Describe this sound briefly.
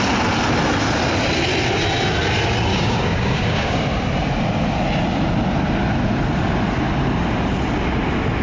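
Twin Rolls-Royce Trent XWB turbofans of an Airbus A350-900 at takeoff thrust as it climbs away.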